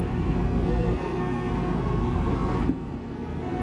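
Diesel engine of a Dynapac CA302D padfoot roller running loud and steady as the roller creeps along a self-loader truck's steel ramp, with a short dip in level about three seconds in.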